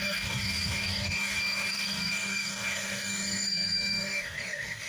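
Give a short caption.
Battery-powered handheld leaf blower running with a steady high-pitched motor whine and a rush of air as it blows grass clippings off a concrete sidewalk.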